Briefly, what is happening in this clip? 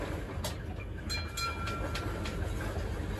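Dishes or utensils clinking at a kitchen counter.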